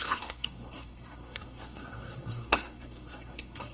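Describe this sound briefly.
Close-miked chewing of crisp food, with irregular sharp crunches and wet mouth sounds through the mouthfuls.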